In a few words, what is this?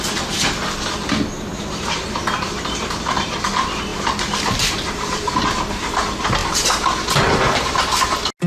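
cat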